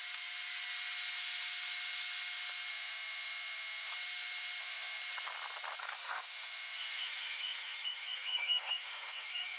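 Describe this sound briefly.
Sixfold sped-up night ambience of a railway station and street.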